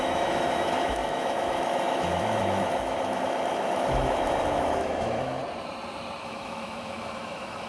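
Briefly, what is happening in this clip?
RC fire truck running steadily while its water cannon sprays, an engine-like hum with steady whining tones.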